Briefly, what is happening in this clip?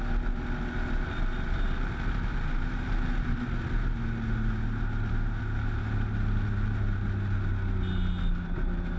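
Motorcycle engine running under way, its pitch rising and falling repeatedly as the throttle opens and closes through the bends, over a steady rush of wind noise on the microphone.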